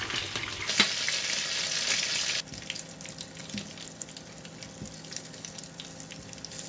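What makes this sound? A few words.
frying oil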